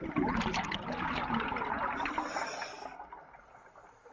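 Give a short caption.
Exhaled air bubbles from a scuba regulator, heard underwater: scattered bubbling crackle.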